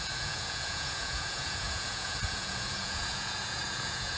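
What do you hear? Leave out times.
Steady hiss of steam escaping from a wood-fired rocket stove steam boiler.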